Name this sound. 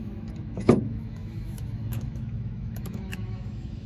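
reciprocating saw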